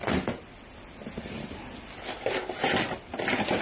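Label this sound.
plastic packaging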